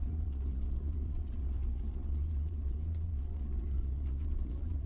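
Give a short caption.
Car engine idling steadily, heard from inside the parked car's cabin as a loud low rumble.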